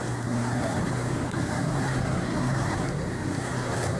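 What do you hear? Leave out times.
Snowmobile engine running steadily with a constant hum while the machine rides along, heard from the snowmobile itself.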